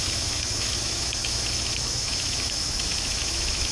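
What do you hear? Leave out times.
Insects buzzing in a steady high-pitched drone, with scattered rapid ticking clicks, over a faint low steady rumble.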